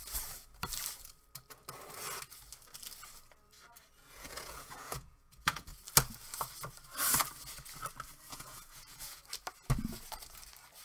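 A cardboard case of trading-card hobby boxes being opened: scraping, cutting and tearing of the tape and cardboard. Near the end come two heavy thumps as the case is flipped and lifted off the boxes inside.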